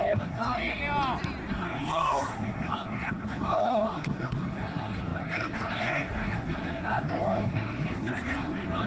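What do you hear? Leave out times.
Players and onlookers shouting short, wordless calls over crowd chatter during a football match, with a few sharp knocks of the ball being kicked.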